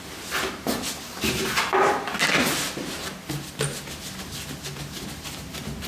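Hands handling a ball of bread dough on a floured wooden worktop: a few soft slaps and knocks as it is flipped, the loudest about two seconds in. The dough is then pressed flat with the fingers and knuckles to push the air out, giving quieter pressing and rubbing sounds.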